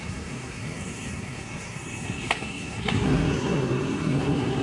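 A campfire being lit in a fire bowl, its flame flaring with a steady rushing noise that starts and stops abruptly and grows louder about three seconds in. Two sharp clicks come about two and a half and three seconds in.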